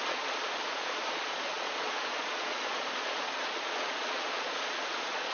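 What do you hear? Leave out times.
Steady rushing of a small river flowing over shallow riffles, an even hiss with no change.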